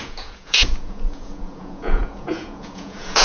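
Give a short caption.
A hand slapping a person's head.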